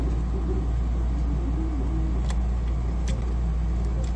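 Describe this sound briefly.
A steady low rumble throughout, with a few faint, scattered clicks and taps from a screwdriver and small screws as a clear plastic dust-shoe mount is screwed onto a small CNC router's spindle motor.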